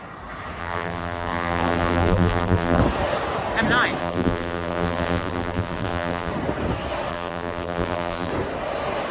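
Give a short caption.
LIRR M9 electric multiple-unit train running past along the platform.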